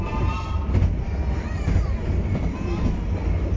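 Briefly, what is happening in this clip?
A 15-inch-gauge miniature railway train running through a tunnel, heard from inside its carriage: a steady, loud low rumble of the wheels and carriage on the track.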